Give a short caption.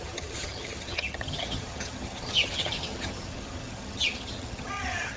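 Birds calling outdoors.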